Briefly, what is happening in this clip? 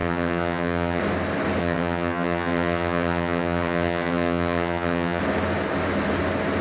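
A sightseeing boat's engine running steadily under way: a loud, constant drone with a steady hum and a low, even throb, over a hiss of water and wind on deck.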